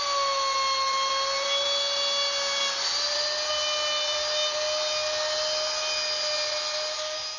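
Electric wood router running at high speed while its bit carves the background of a wooden relief: a steady high whine that sags a little in pitch as the bit bites into the wood. It fades out at the end.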